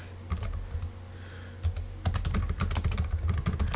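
Typing on a computer keyboard: a few scattered key clicks, then a quick run of keystrokes from about halfway in.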